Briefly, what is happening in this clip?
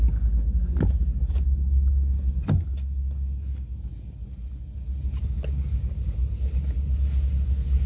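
Steady low rumble of a car engine running at idle, with scattered sharp clicks and metallic clinks from work on the car.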